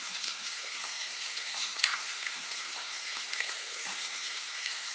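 Small dogs chewing and licking pieces of chicken gizzard: irregular soft wet clicks and smacks over a faint hiss, the most distinct about two seconds in.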